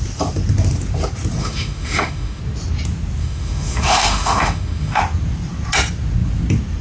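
Small plastic pieces of a Polly Pocket playset clicking and tapping under fingers. The clicks are faint and scattered at first, then a few sharper ones come between about three and a half and six seconds in.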